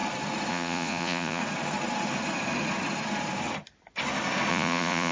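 R2-D2 droid's dome drive motor running, its plastic pinion turning the 3D-printed ring gear so the dome ring rotates: a steady motor whine with gear noise. It cuts out briefly a little after three and a half seconds in, then starts again.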